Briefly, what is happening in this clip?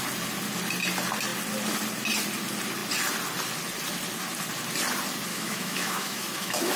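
Lobsters in a thick oyster-sauce gravy sizzling in a wok while a metal spatula stirs and bastes them, with irregular scrapes and knocks of the spatula against the pan.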